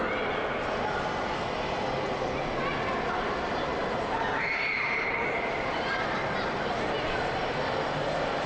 Tate Modern, London, UK - Turbine Hall - Superflex One Two Three Swing.
Turbine Hall - Superflex One Two Three Swing installation.
Recorded from directly under the large swinging silver ball in the massive Turbine Hall. Many children having great fun on the huge swings.
Recorded on a Zoom H5.